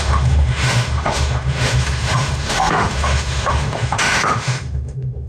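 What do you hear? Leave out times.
Kitchen cooking sounds: stirring and utensils knocking against pots and dishes.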